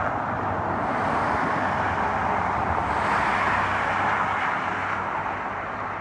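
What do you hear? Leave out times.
Road traffic passing below.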